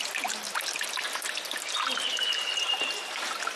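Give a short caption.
Shallow stream water trickling and splashing over rocks, with many small irregular drips and splashes; the stream is running low.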